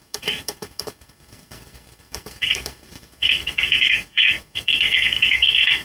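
A Sangean DAB+ radio tuned to channel 10D gives a few short clicks, then choppy, stuttering bursts of broken-up sound that cut off suddenly about six seconds in. This is the break-up and muting of a DAB+ receiver on a weak, marginal signal.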